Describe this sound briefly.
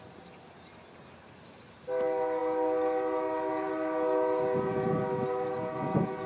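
A horn sounding several steady tones together.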